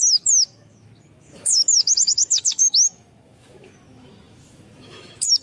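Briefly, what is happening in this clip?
White-eye (pleci) singing.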